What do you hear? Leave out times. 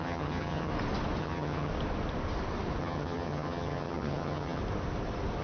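Steady rumble of passing vehicles with a low hum underneath and a few faint ticks.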